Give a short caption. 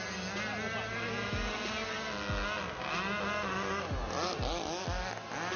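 Several radio-controlled powerboat engines racing together, their whine rising and falling in pitch as the boats accelerate, turn and pass by.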